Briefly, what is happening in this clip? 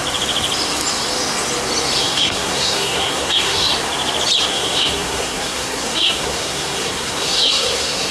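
Small birds chirping and singing outdoors.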